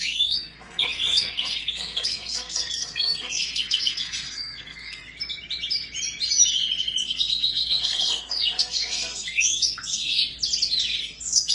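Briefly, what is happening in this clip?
Caged goldfinches and a Raza Española canary singing together.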